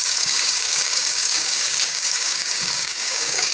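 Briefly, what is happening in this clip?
Sliced onions sizzling in hot ghee and sunflower oil in a nonstick pot as they start to sauté, stirred with a wooden spoon; a steady high hiss.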